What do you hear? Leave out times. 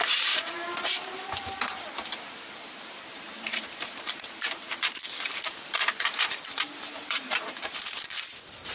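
Metal barbell weight plates clinking and clanking against each other as they are lifted off the board and stacked.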